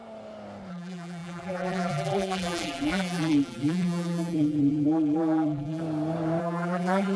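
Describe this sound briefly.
Rally car engines at full speed on a special stage. A first-generation Renault Clio rally car passes.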